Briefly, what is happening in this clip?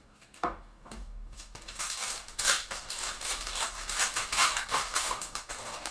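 A foil Bowman baseball card pack wrapper being torn open and crinkled by hand.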